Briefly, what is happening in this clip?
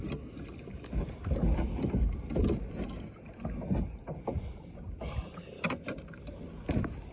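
Choppy water sloshing and slapping against a plastic kayak's hull, with irregular thumps and knocks.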